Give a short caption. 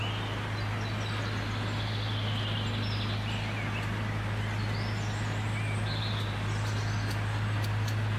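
Small birds chirping.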